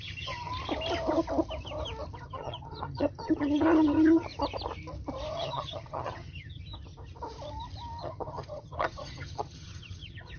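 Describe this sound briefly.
A flock of domestic chickens clucking as they feed.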